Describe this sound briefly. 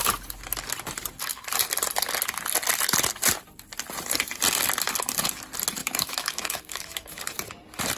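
Close crinkling and tearing of toy packaging as a Roblox Series 9 mystery box is unwrapped by hand: its cellophane wrap and the white paper wrapping around the figure inside are pulled off and crumpled.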